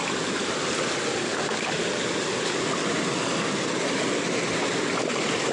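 Shallow rocky stream flowing and splashing over stones in a small cascade, a steady rush of water.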